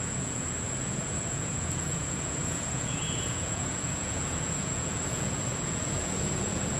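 Insects, like crickets, singing steadily in one unbroken high tone over a low outdoor rumble, with a brief chirp about two and a half seconds in.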